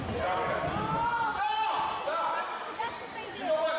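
A basketball being dribbled on a hardwood gym floor, with people's voices carrying through the hall at the same time.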